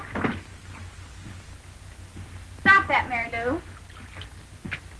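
A young child's high voice exclaiming excitedly at the start. About two and a half seconds in comes a second high cry that falls in pitch, and a few soft knocks follow near the end.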